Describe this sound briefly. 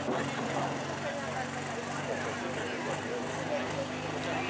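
Dodge Ram's diesel engine under full load pulling a sled.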